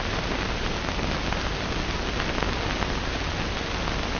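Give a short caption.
Steady hiss with faint scattered crackles, the background noise of an old 1950s film soundtrack.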